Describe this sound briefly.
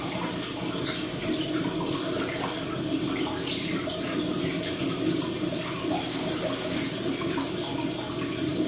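Steady sound of running water, unchanging throughout.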